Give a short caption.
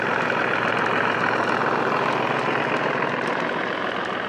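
Model Class 37 diesel's recorded English Electric engine sound from a LokSound DCC sound decoder (Legomanbiffo Wensleydale sound file) through an EM2 speaker, running under power as the locomotive passes.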